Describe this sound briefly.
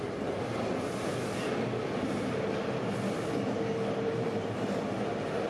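Bombardier T1 subway car running at a steady speed through a tunnel, heard from inside the car: an even rumble of wheels on rail with a faint tone held at one pitch.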